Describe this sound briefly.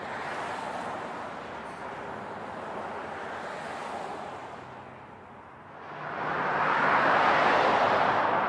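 Outdoor ambience of road traffic: a steady rushing noise that swells and fades as vehicles pass.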